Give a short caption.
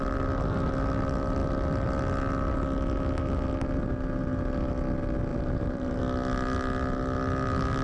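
Motorcycle engine cruising at a steady throttle, its pitch holding level with no revving or gear changes, over a constant rush of wind and road noise.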